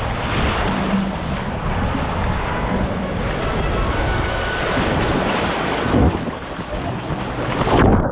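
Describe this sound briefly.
Water rushing and sloshing under an inner tube sliding down a fibreglass water slide, with wind noise on the action camera's microphone.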